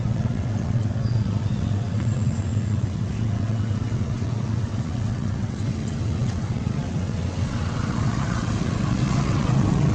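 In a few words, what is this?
traffic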